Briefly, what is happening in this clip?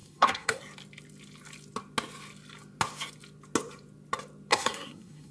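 A utensil scraping and knocking against a bowl as a thick turkey and vegetable filling is scooped out into a pan: about a dozen irregular clinks and scrapes, over a steady low hum.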